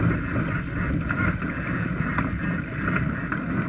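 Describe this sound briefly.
Racing sportsboat under sail: steady wind noise on the microphone and water rushing along the hull.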